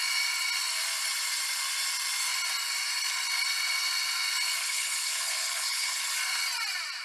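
Drill press running a Forstner bit that bores a half-inch-deep hinge cup hole into a painted wooden cabinet door, with a loud steady whine and cutting noise. The sound dies away near the end.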